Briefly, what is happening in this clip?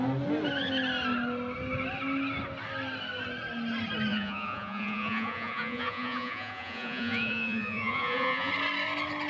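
BMW E30 spinning in tight circles: the engine is held at high revs, its note wavering slightly, over continuous squealing of the spinning rear tyres.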